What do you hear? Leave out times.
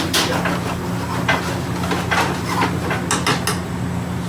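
Metal spoon and tongs clinking and scraping against a metal frying pan as a piece of chicken is turned in its sauce.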